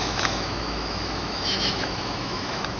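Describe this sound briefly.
Crickets singing on a warm night: a steady high trill.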